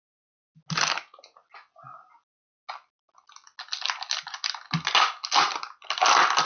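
A Topps Stadium Club Chrome card pack's wrapper being torn open and crinkled by hand: a run of crackling rips and crinkles over the last few seconds, after a brief rustle about half a second in.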